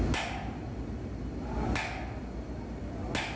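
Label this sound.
sledgehammer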